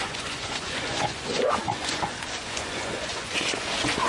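A few short grunting snorts from a beagle about one and a half seconds in, over faint rustling and crackling in dry brush.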